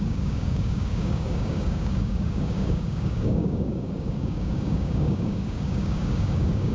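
Long, low rolling rumble of thunder from a thunderstorm, holding for several seconds.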